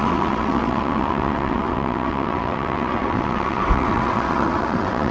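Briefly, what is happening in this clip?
Steady street traffic noise along an electric tramway.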